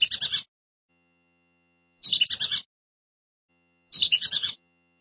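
Male lesser whistling duck calls from a lure recording: three quick runs of six or seven high whistled notes, each about half a second long, about two seconds apart.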